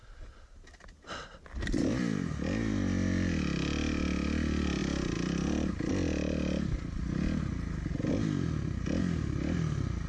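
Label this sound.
dirt bike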